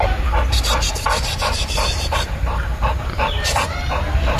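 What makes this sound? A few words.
dog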